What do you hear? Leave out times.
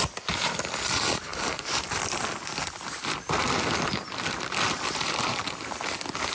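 The deflated Dometic Pico inflatable swag's fabric crinkling and rustling as it is rolled up tight and pressed down.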